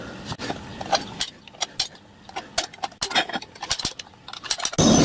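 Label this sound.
power tool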